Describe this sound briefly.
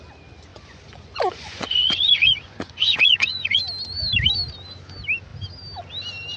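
Grey francolin calling: bouts of high, squeaky whistled notes, many sliding sharply down, ending in one long drawn-out whistle. A couple of low thumps are heard among the calls.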